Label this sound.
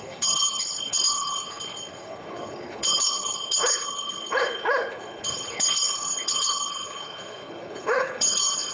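altar bell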